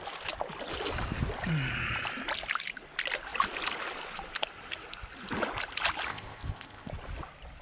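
Shallow seawater splashing and sloshing in irregular bursts as a hand dips and swishes a box jellyfish at the surface, with some wind rumble on the microphone.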